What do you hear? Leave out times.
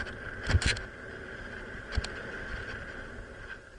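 Mountain bike riding down a rough dirt and rock singletrack.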